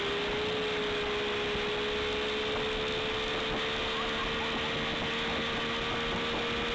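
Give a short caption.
Evinrude 70 hp outboard motor running steadily at speed as the boat tows a tube.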